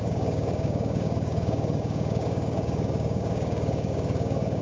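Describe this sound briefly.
Small single-cylinder petrol engine of a wooden longboat running steadily under way, with water and wind noise.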